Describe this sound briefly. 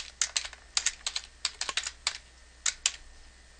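Typing on a computer keyboard: an irregular run of quick keystroke clicks.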